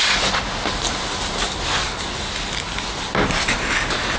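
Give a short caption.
Scattered light knocks, clicks and rustles of things being handled on a wooden desk.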